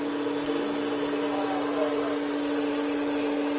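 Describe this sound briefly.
Steady electric hum of a running appliance or motor.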